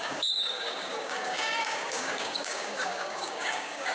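Referee's whistle blown once, short and high, starting the wrestling bout, followed by shouting voices in a large echoing gym and a few sharp slaps and knocks from the wrestlers tying up.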